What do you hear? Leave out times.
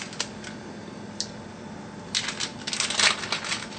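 Clear plastic candy wrapper crinkling and tearing as a chili-coated lollipop is unwrapped.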